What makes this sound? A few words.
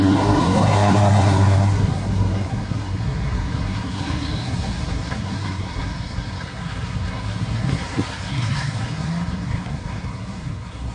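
car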